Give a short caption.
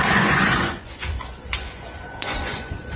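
HO-scale model diesel switcher locomotive's small electric motor and gears whirring as it runs along the track. The whir stops and starts a few times.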